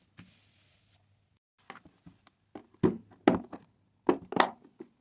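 Handling of a purple plastic diamond-painting storage case full of small bottles: a soft rustle about half a second in, then about five sharp plastic clicks and knocks over the last two and a half seconds.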